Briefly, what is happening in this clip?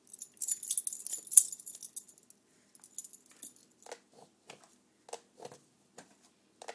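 A Great Dane's metal chain collar and dangling tag jingling in several bursts as the dog moves its head while sniffing along the floor, with scattered soft clicks and taps in between.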